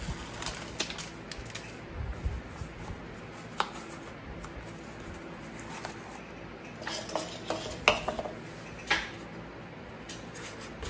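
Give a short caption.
Hands working a liner into a koozie shell bent from a metal license plate: scattered light rubbing, scraping and small clicks, a few sharper taps coming in clusters, over a faint steady hum.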